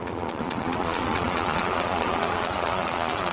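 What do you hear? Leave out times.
Miniature steam locomotive running, heard from the footplate: a fast, steady rhythm of exhaust beats and wheels on the rails.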